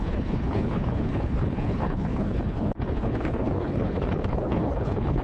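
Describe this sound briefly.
Wind buffeting the microphone at the open door of a passenger train running at speed, over the train's steady rumble.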